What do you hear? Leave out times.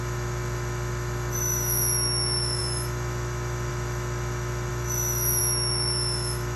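Steady hum of laboratory oxygen-measurement equipment, chiefly a Sable Systems FoxBox oxygen analyser.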